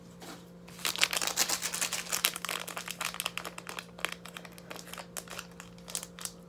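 Small plastic ramen seasoning sachet crinkling and rustling as it is handled, densest from about a half to four and a half seconds in, then a few scattered crinkles, over a low steady hum.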